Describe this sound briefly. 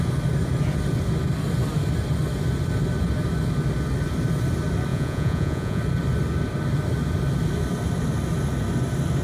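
Jet turbine running steadily at an F-4E Phantom's engine start: a loud, even roar with a steady high whine over it and no change in pitch.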